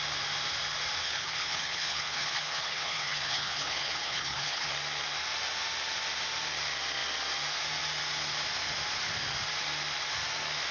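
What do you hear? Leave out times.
Electric drill boring down through a stack of paperback books, its motor whining steadily as the bit shreds the paper.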